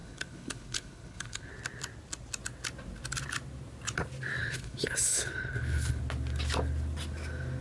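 Pages of an album photo book being flipped one after another, each turn a short tick, about three or four a second at first and fewer later, with a brief rustle of paper near the end.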